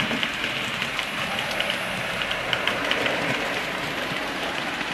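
Model railway train, a Prairie tank locomotive with its wagons, running along the track. It makes a steady rolling rush dotted with frequent small irregular clicks as the wheels pass over rail joints and points.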